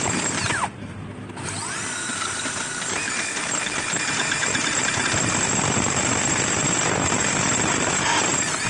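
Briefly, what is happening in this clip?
Makita HR005G 40Vmax XGT brushless cordless rotary hammer hammer-drilling into stone wall cladding with a large masonry bit.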